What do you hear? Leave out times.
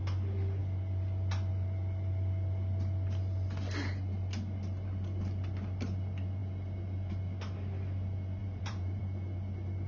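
Automatic jewelry wax injection machine and its mold conveyor running: a steady low hum with frequent sharp clicks and a few short hisses.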